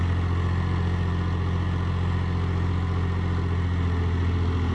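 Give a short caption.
Mahindra 3525 tractor's diesel engine running steadily as the tractor works dirt with a rear box blade.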